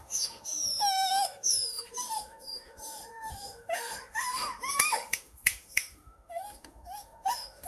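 Dog whining and howling in a string of short, high cries that waver up and down in pitch, with a few sharp clicks about five to six seconds in.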